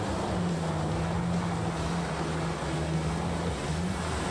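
Engine of an Acela 6x6 rescue truck running steadily under load as it drives through mud and standing water, with tyres churning and splashing. The engine note dips briefly and comes back up about four seconds in.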